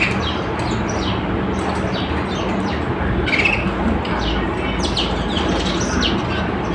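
Caged canaries chirping: short, high notes, mostly falling in pitch, a few each second, over a steady low background noise.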